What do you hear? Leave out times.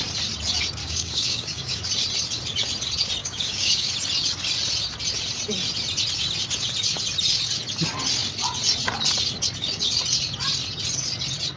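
Steady chorus of high-pitched chirping from many small birds, dense and unbroken throughout.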